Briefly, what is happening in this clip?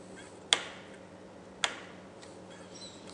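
Irregular clicks, taps and knocks of an opened laptop's plastic chassis and parts being handled with a small screwdriver and fingers while cables are routed into it. A low steady hum runs underneath.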